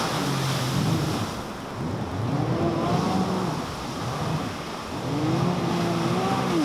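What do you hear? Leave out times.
Sea-Doo jet ski engine revving up and down as the craft carves turns, its pitch rising and falling again and again over the hiss of spray.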